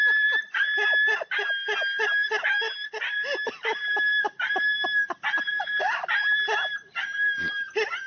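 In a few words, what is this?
dog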